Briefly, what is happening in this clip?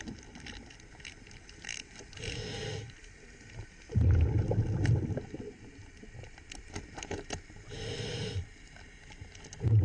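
Diver breathing through a regulator underwater.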